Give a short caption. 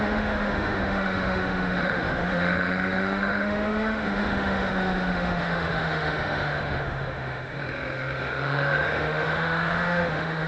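Motorcycle engine heard from the rider's helmet at riding speed, over steady wind rush.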